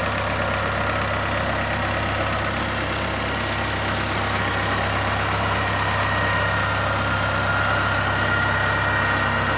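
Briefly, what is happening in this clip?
Yanmar CT-65 crawler tractor's diesel engine idling steadily.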